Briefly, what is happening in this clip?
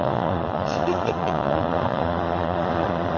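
Steady road and engine noise of a vehicle driving through a road tunnel, heard from inside the cab.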